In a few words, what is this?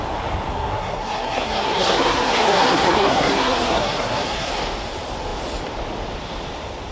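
surf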